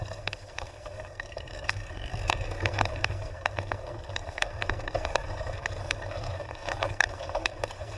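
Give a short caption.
Mountain bike riding down a loose gravel trail: knobbly tyres crunching over stones and the bike rattling, with frequent sharp clicks and knocks over a steady low rumble.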